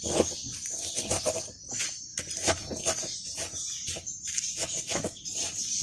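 Stone pestle crushing and grinding chillies and salt in a stone mortar: irregular knocks and scrapes of stone on stone, two or three a second.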